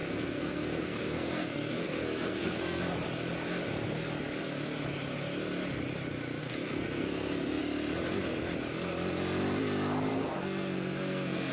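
Royal Enfield Himalayan 450's single-cylinder engine running under way, its revs rising and falling with the throttle and climbing about nine and a half seconds in.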